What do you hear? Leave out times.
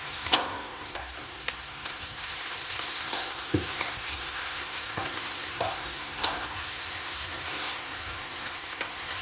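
Spinach stir-frying in a metal wok with a steady sizzle, while a metal spatula scrapes and knocks against the wok. Several of the knocks ring briefly.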